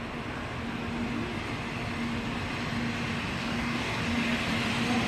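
N700 series Shinkansen pulling into the platform: a steady rush of running and wheel noise that grows louder as the front cars come past, over a steady low hum.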